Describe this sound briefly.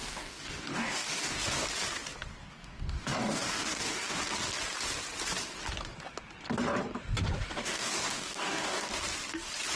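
Rummaging through rubbish bags in a dumpster: bags rustle and crinkle, and items knock and clatter as they are shifted and tossed, with a few sharper knocks.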